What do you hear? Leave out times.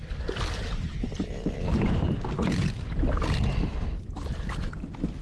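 Water splashing and sloshing around a plastic kayak as a small hooked trout thrashes at the surface beside the hull and is scooped up in a landing net.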